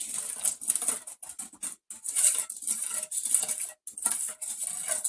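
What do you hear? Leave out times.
Metal spoon stirring and scraping around a stainless steel mixing bowl of sorrel drink, mixing in added sugar.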